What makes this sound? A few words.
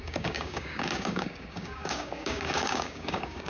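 monkey handling objects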